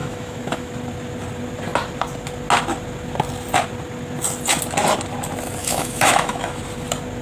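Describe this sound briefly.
Cardboard box of a bead jewelry kit, with a plastic window, being handled and its flap opened: irregular crinkling and rustling of the packaging with small sharp clicks, over a faint steady hum.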